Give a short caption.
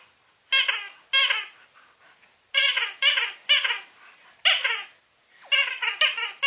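Red rubber spider dog toy squeaking over and over as a French Bulldog chews it.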